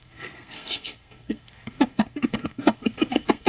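A woman's held-in laughter building into fast, breathy giggles that grow louder toward the end.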